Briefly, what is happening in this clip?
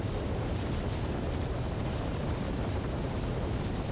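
Steady wind and road noise from a 2018 Nissan Armada on the move, an even rushing with no changes or distinct events.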